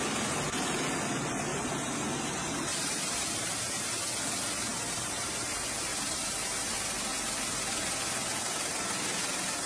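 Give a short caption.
Bell Boeing V-22 Osprey tiltrotor's twin turboshaft engines and proprotors running loud and steady on deck, with wind buffeting the microphone.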